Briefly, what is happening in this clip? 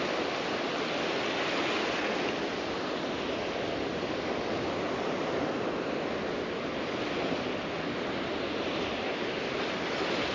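Ocean surf breaking and washing up a beach.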